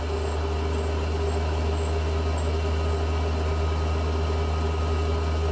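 Small metalworking lathe running steadily: a low motor hum with a steady higher tone, as a hand tool is held to the spinning workpiece.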